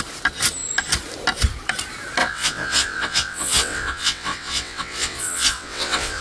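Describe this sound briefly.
Knife blade whittling a bamboo walking stick.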